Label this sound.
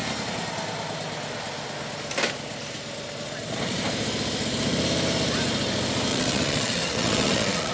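motorcycle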